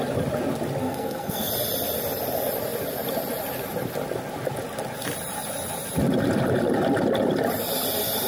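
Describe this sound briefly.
Scuba diver breathing through a regulator underwater.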